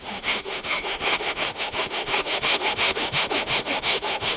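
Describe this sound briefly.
Folding hand saw cutting through a dead log in fast, even back-and-forth strokes.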